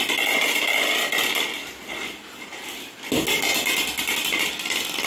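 A golden retriever puppy scrabbling and rolling on a hard polished floor: scratchy clicking and light knocks, with a sharper thump at the start and another about three seconds in.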